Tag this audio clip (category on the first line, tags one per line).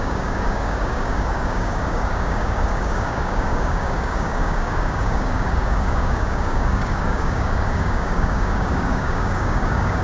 Soundscapes > Nature
soundscape
natural-soundscape
field-recording
alice-holt-forest
nature